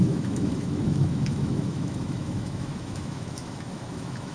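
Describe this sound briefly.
Thunder rolling over steady rain.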